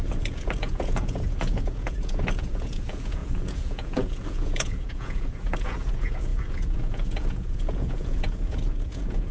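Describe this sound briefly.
Cabin sound of a 2013 Suzuki Jimny's 1.3-litre inline-four driving slowly off road: a steady low engine and drivetrain rumble with frequent knocks and rattles as the body and tyres jolt over the rutted dirt track.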